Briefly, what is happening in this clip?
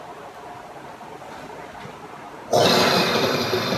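A man blowing a long, forceful breath out through pursed lips.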